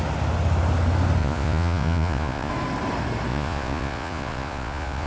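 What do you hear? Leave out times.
Water rushing and churning out below closed canal lock gates as the chamber is lowered, released through small underwater gates. A steady rush.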